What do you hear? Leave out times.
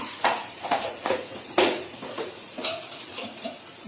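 Metal spoon scraping and tapping around a metal kadhai while mustard seeds, green chillies, capsicum and dried curry leaves sizzle in a little oil on a gas flame.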